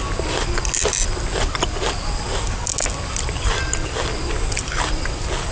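Close-up chewing of a crisp, juicy wax apple (rose apple): wet crunches, the sharpest about half a second in and again about two and a half seconds in.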